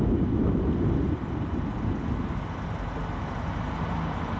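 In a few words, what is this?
car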